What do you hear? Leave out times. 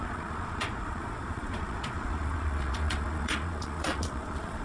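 Model diesel locomotive moving slowly along the layout's track: a low hum with a few sharp clicks.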